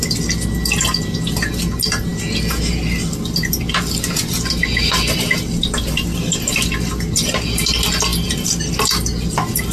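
Wooden spoon pressing and scraping blended cucumber-and-ginger pulp through a metal mesh sieve, with juice dripping into a pot below: faint scattered clicks and scrapes over a steady low hum.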